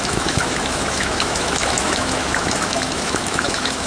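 Steady rainfall: an even hiss of rain dotted with many separate drops striking and dripping.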